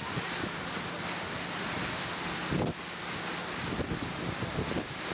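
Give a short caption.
Wind buffeting the microphone in gusts over the rush of lake water past a moving boat, with a low steady hum of the boat's engine underneath.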